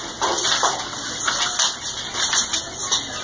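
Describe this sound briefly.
Paintbrush working on a stretched canvas: irregular short scratchy taps and swishes as the brush strikes and drags across the surface.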